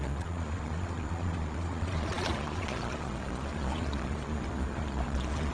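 River water sloshing and splashing around a person wading waist-deep, with a few sharper splashes a couple of seconds in, over a steady low rumble.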